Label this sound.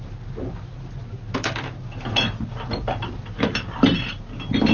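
weight plates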